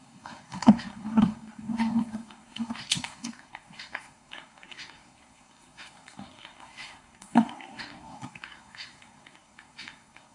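Tiny wet clicks and smacks of newborn kittens mouthing and suckling after a milk feed, with a few louder bumps about a second in, around one and a half seconds in and about seven and a half seconds in.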